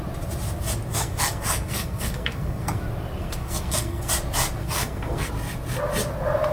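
Zucchini drawn over a handheld plastic julienne grater, cutting it into thin strands: faint, quick scraping strokes, two or three a second, in short runs.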